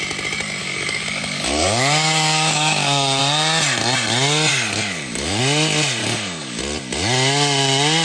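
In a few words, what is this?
chainsaw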